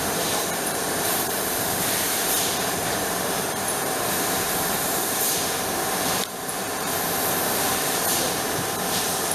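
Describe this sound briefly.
Trumpf L2530 4 kW CO2 laser cutting machine running while cutting sheet metal: a steady mechanical hum with a few held tones, overlaid by the hiss of the cutting-head assist gas.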